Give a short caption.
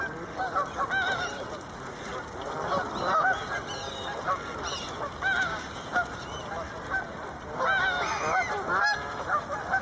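A flock of Canada geese honking, many short calls overlapping.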